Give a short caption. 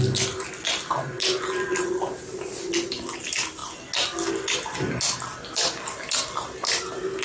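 Wet chewing and mouth smacking as a person eats soft steamed chicken momos dipped in Schezwan chutney.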